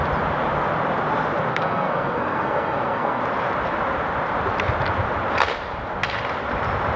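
Roller hockey play: several sharp clacks of sticks striking the puck over a steady rink noise, the loudest about five and a half seconds in.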